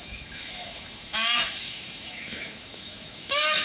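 A bird calling twice, two short pitched calls about two seconds apart, with faint high chirping near the start and end.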